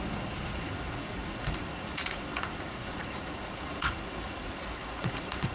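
Scattered sharp plastic clicks and snaps as the clamshell housing of a Milwaukee M12 drill is worked loose and pulled apart by hand. The loudest snap comes about three and a half seconds in.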